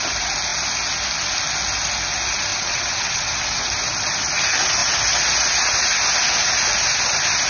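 Ground chili, shallot and garlic paste frying in oil in a pan: a steady sizzle that grows louder a little past halfway as the paste is stirred with a wooden spoon.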